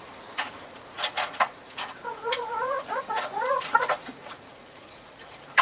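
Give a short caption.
Hens pecking at food in a small tray trough, their beaks tapping sharply and irregularly.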